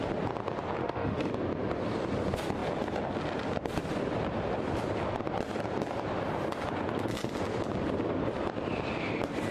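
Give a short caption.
Dense, continuous crackling and banging of many fireworks and firecrackers going off at once.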